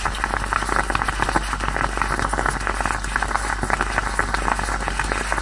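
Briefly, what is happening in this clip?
Aluminium stovetop moka pot brewing on a gas flame, coffee gurgling and sputtering up through the spout into the upper chamber with a dense, steady crackle.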